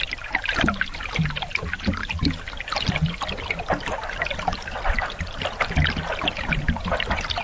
under binkchorstbrugge, Den haag
hydrophones under water, nikolaj Kynde
Laak, The Netherlands, 15 December 2011, 16:00